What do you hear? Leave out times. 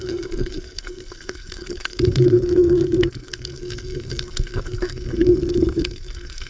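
Muffled water noise picked up by a camera held underwater.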